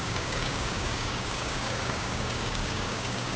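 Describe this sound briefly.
Steady rain falling into shallow water, with many small drops splashing on the surface.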